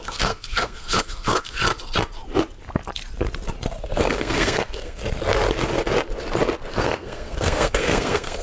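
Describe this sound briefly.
Biting and chewing a block of frozen shaved ice soaked in passion fruit juice: a dense, continuous run of crisp ice crunches.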